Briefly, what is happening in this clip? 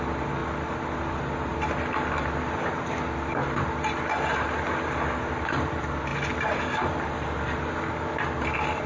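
Metal spatula clinking and scraping against an aluminium pressure cooker as meat is stirred with spices in oil, over a steady hum.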